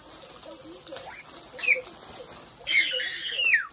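Plastic shopping bag and product packaging rustling and crinkling as items are handled, loudest in a burst of under a second about three seconds in.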